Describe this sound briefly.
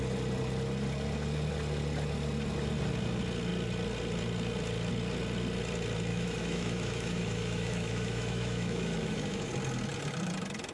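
Vintage 1961 Johnson Seahorse two-stroke outboard motor running steadily, pushing the jon boat along.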